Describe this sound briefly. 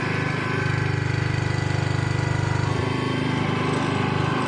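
Small gas engine on a towed hydraulic log splitter running steadily throughout, its note shifting a few times as the splitter is worked through a round of firewood.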